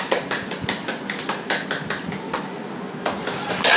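Irregular light clicks and taps, several a second, of small objects knocking on the floor as a toddler picks them up, with a louder knock just before the end.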